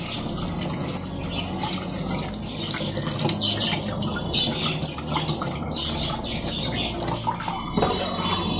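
Tap water running into a steel bowl in a stainless steel sink, splashing as hands rub and rinse cut fish.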